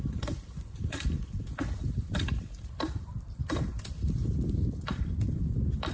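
Hatchet chopping into a thin wooden sapling pole: a run of about nine sharp wooden chops, one every two-thirds of a second, over a low steady rumble.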